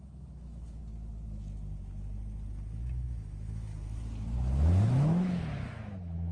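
A Corvette Grand Sport's 6.2-litre LS3 V8 drives past under acceleration. The engine note climbs in pitch and is loudest about five seconds in as the car goes by, then drops as it pulls away.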